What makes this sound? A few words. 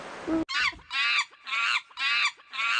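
animal calls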